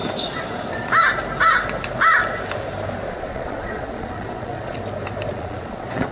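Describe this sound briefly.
Wild birds calling.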